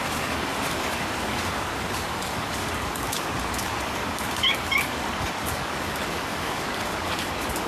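Two short, high cat meows in quick succession about five seconds in, over a steady hiss of rain.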